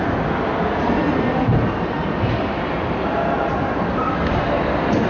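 Steady background noise in the room with a couple of faint knocks, one about one and a half seconds in and one near the end.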